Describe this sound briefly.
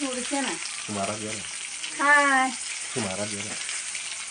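Food frying in hot oil, a steady sizzle throughout, with short stretches of voices talking over it.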